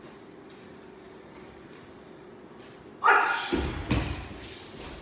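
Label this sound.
karate practice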